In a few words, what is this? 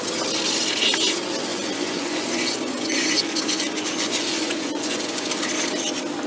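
hose spray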